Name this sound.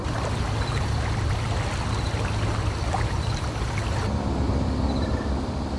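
creek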